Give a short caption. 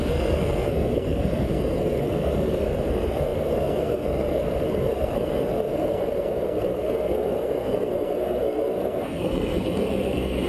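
Cessna 208 Caravan's Pratt & Whitney PT6A turboprop engine and propeller running steadily with a rush of airflow past the wing, through the final approach and landing on a grass airstrip.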